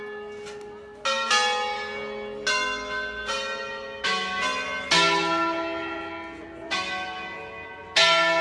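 Five-bell church tower set cast by De Poli in 1949 and tuned in E major, rung by hand in the Brescian concerto style. The ringers strike single strokes on different bells about once a second, each note ringing on and overlapping the next as a tune.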